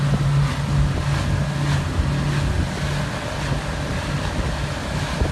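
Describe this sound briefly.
Motorboat engine running steadily at speed while towing a tube, with a low steady hum under the rush of wake water and wind buffeting the microphone.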